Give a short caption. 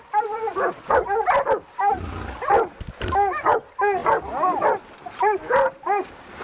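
Hog-hunting hounds barking and bawling in rapid, continuous succession.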